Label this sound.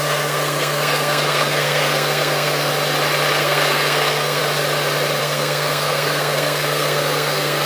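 drilling rig engine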